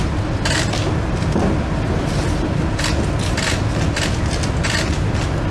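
Pro wrestling ring and hall ambience: a steady low rumble with scattered knocks and taps, and one louder thud a little under one and a half seconds in, as the wrestlers move about the ring.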